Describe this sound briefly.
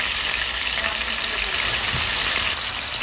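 Chicken thighs sizzling steadily as they fry in oil in a nonstick pan.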